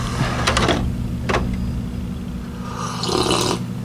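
DVD player's disc tray closing over a low hum, with sharp mechanical clicks about a second in and again shortly after as the tray draws in and the disc is seated. A short hiss follows near the end.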